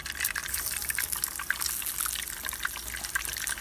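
Raw egg frying in a little oil in a frying pan heated only by the sun: faint, irregular light crackling and sizzling over a steady low hum. The sizzle is the sign that the pan is hot enough in the 47-degree heat to cook the egg.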